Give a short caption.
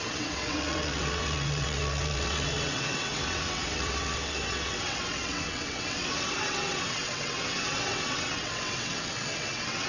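Small electric RC helicopter flying.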